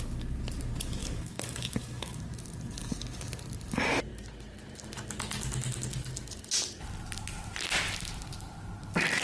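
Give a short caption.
Gloved hands fitting a stacked handle onto a knife tang clamped in a vise: small clicks and rubbing, a quick run of ticks.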